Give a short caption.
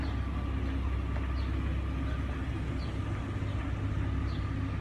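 Parked Ford Econoline carpet-cleaning van's engine and machinery running steadily, a low, even rumble with a constant hum over it.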